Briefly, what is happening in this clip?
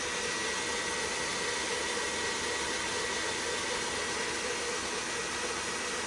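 KitchenAid Heavy Duty stand mixer running at high speed, its wire whisk beating egg whites and sugar into a firm meringue: a steady motor whir with a thin, high whine.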